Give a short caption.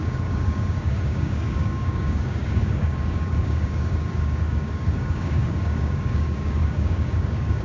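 Steady rumble of a fast passenger river boat under way, heard from its open stern deck: engine noise mixed with the rush of the churning wake, with a faint steady whine above it.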